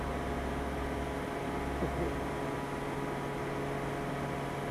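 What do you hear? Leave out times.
Steady industrial machinery drone holding several fixed tones, under the deep rumble of a large diesel forklift's engine, which swells and eases off several times as it works.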